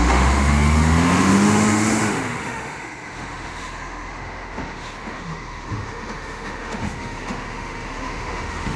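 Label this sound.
garbage truck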